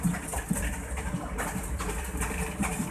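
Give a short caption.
Air horn of a PHA-20 diesel-electric locomotive, heard from inside its cab, sounded in three long blasts.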